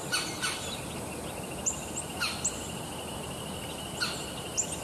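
Wild birds calling faintly: scattered short, high chirps, with a fast, even high trill starting about halfway in.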